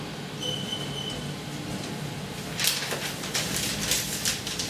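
New SMW traction elevator: a knock as the glass car door shuts, a short high beep about half a second in, then a steady low hum with repeated hissing rushes as the car runs.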